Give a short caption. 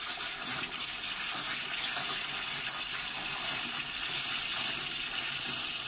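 Breville ESP4 espresso machine's steam wand frothing milk in a stainless steel jug.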